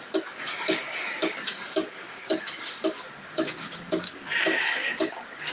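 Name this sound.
clock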